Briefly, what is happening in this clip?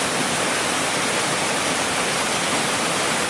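Mountain-river waterfall pouring over rock: a steady, even rush of falling water with no breaks or changes.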